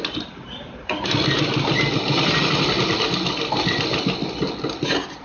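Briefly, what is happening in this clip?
Sewing machine stitching in two quick runs, the needle clattering rapidly and evenly, stopping briefly between them.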